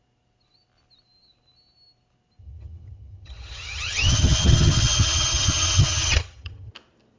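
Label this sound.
router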